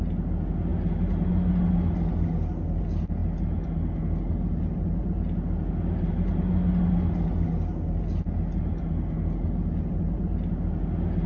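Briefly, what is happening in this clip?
Steady low hum of a car idling, heard from inside the cabin.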